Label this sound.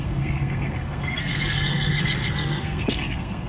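horse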